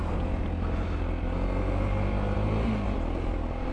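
Sinnis Terrain 125's small single-cylinder four-stroke engine running steadily as the bike rides down a rutted dirt lane, its note rising briefly about three seconds in, over a heavy low rumble of wind on the microphone.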